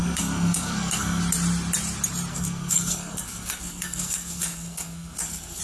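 Small hand hoe tapping and scraping at sand on a plastic sheet: a run of light, sharp ticks about three a second, growing fainter near the end, over a steady low hum.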